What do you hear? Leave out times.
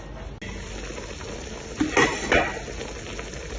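Metal knocks and clinks against a stainless steel cooking pot as meat is seasoned in it.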